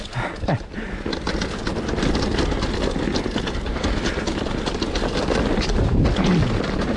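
Downhill mountain bike riding a rough trail: tyres crunching over dirt and gravel, with a steady rush of noise and dense crackling and rattling. A brief sharp falling sound comes under a second in.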